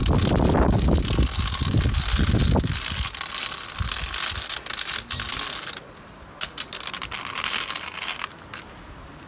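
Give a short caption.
Recycling truck on a cardboard collection route, running.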